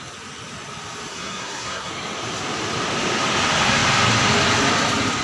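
A vehicle going by: a broad engine-and-road noise that grows steadily louder, peaks about four seconds in, then begins to fade.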